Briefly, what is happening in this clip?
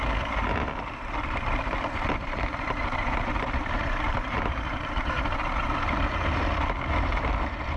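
Electric RC car running, heard from a camera mounted on it: the motor's whine rises and falls in pitch as it speeds up and slows, over a steady rumble of tyres on asphalt and wind on the microphone.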